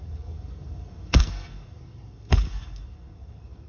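Webley & Scott MK VI .455 replica CO2 pellet revolver firing two .177 shots, one about one and a half seconds in and the next about a second later.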